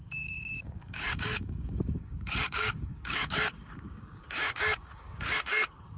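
Cordless electric pruning shears giving a quick string of short beeps as they power up, then their motor snapping the blades shut and open in short paired whirs, five times about a second apart.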